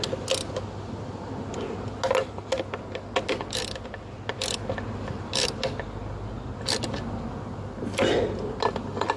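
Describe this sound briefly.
Hand socket ratchet clicking in short, irregular runs of strokes as bolts on the engine are turned.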